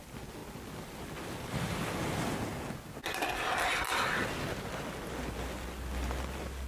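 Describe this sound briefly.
Steel palette knife scooping thick oil paint out of metal paint tins.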